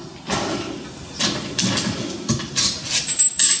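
Irregular rustling and light knocks as a valve spring compressor tool and a wrench are handled and taken off an aluminium cylinder head.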